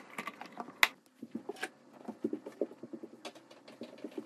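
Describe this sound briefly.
Plastic parts of an automatic litter box being handled, with clicks and knocks.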